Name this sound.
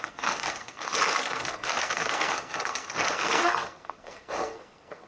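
plastic packaging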